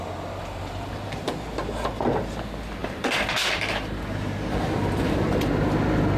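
Hand work on a clamped, freshly steamed plank: a few light knocks and clinks of wood and clamps being handled, then a louder rustling clatter about three seconds in as the cloth wrapping is pulled away, over a steady low hum.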